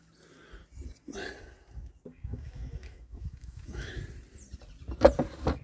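Handling noises as the plastic slide-out pest tray is drawn from under a Flow Hive and handled, over a low rumble of wind on the microphone. There is a sharp knock about four and a half seconds in.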